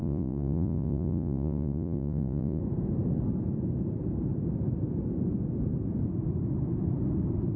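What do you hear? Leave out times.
Steady cabin noise of a Boeing 737-800 in flight, heard from a passenger seat: an even rush of jet engine and airflow noise, with a few faint ticks.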